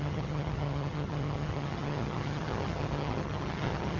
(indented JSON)
{
  "title": "台26線, Manzhou Township, Pingtung County - the sea washes the shore",
  "date": "2018-04-23 11:36:00",
  "description": "On the coast, wind, Sound of the waves, the sea washes the shore\nZoom H2n MS+XY",
  "latitude": "22.19",
  "longitude": "120.89",
  "altitude": "5",
  "timezone": "Asia/Taipei"
}